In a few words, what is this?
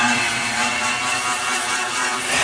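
angle grinder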